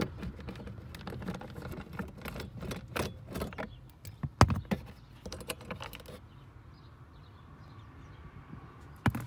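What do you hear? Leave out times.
A long-shafted hand tool working a screw through an access hole in the plastic dashboard trim.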